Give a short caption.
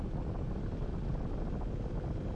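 Motorcycle under way, with wind buffeting the microphone over the steady running of the KTM 1290's V-twin engine.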